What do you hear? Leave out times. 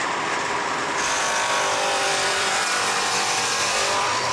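A few light knocks and clicks of wood being handled.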